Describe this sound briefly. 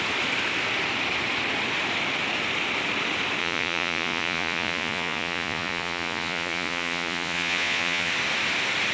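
Waterfall cascading down rocky ledges: a loud, steady rush of water.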